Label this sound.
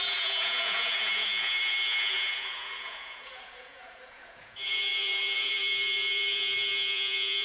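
buzzer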